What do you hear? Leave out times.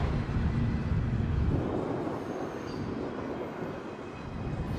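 Double-stack intermodal freight cars rolling past on the rails, a steady rumble and rattle of wheels and cars.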